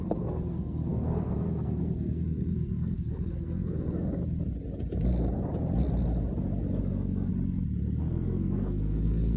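Honda CB1000R's inline-four engine running as the motorcycle rides along at steady speed, the engine note shifting slightly with the throttle, with wind rushing over the microphone.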